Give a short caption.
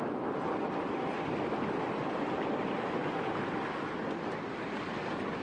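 Steady wash of wind and water with a faint, even engine hum from the container ship and its tugs passing close by.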